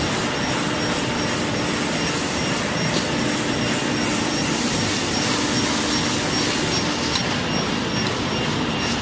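Pocket tissue packing machinery running steadily, an even mechanical whir with a faint high tone through it.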